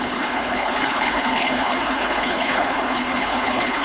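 Steady, even background noise with no distinct events, at a moderate level.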